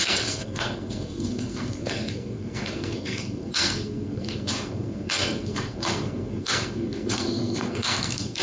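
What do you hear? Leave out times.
Scissors cutting through green craft paper.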